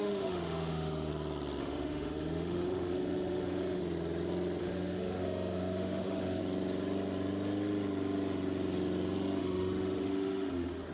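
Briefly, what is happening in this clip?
1930 Austin 7 Sports' small four-cylinder side-valve engine running hard at steady revs as the car climbs a muddy trial section.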